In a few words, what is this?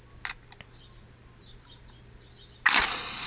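match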